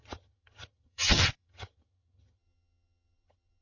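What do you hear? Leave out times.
A large knife chopping into Asian palmyra (ice apple) fruit.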